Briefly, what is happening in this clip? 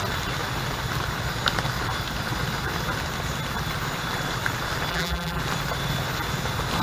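Steady outdoor background hiss.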